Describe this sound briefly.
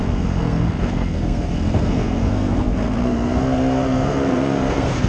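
Yamaha YZ450F dirt bike's four-stroke single-cylinder engine under way, its pitch rising and falling as the throttle is opened and closed. Recorded on a helmet camera, with constant rushing noise.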